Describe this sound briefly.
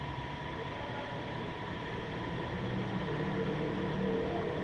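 Steady mechanical running noise from a motorcycle service workshop: a constant high whine over a lower hum that shifts in pitch now and then.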